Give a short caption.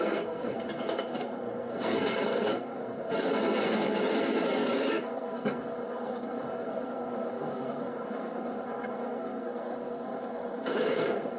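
Drill press motor running steadily while its bit cuts a hole in the steel lathe stand, with several louder spells of cutting noise as the bit is fed down.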